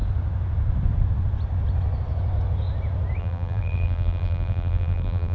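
A steady low rumble with a few short, high chirps and whistles of small birds scattered through it.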